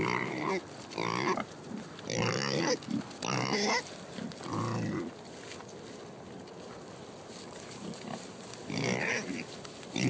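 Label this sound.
pig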